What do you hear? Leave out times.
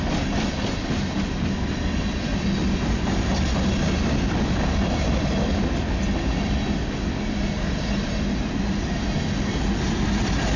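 Freight train of open-top hopper cars rolling past close by: a steady rumble of steel wheels on rail with the clickety-clack of wheels over rail joints.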